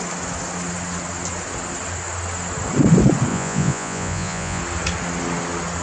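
Steady high-pitched insect chirring. A low, steady hum comes in two long stretches, broken about three seconds in by a brief low rumble.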